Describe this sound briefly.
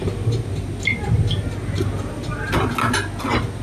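Scattered light clicks and taps, a dozen or so at irregular intervals, as lemon-soaked ladyfinger biscuits are laid one by one into a glass baking dish.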